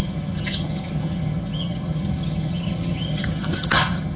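Garlic salt shaken from a small shaker onto a fish in a baking dish: a faint, scattered patter of shaking, over a steady low background hum. Two sharp clicks come near the end.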